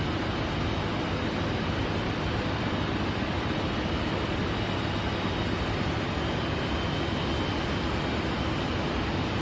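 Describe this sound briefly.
Heidelberg Varimatrix CS-II die-cutting machine running: a steady, even rush of machine noise with a faint high whine above it.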